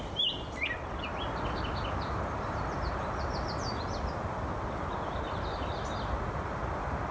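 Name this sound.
birds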